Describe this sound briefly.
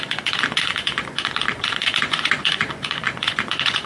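Fast, continuous typing on a Daal custom mechanical keyboard with lubed, filmed Gateron Cream Soda switches, o-ring mounted, with GMK keycaps. A dense run of keystrokes is broken by a few brief pauses.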